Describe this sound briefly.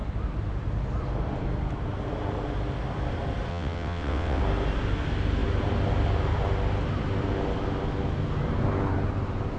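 Street traffic.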